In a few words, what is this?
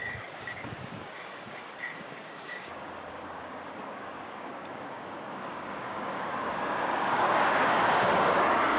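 car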